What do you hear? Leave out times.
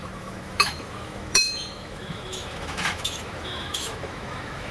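Steel ladle and spatula clinking against steel pots and a dosa griddle: a string of irregular sharp metallic clinks, a few of them ringing briefly, over a steady low background hum.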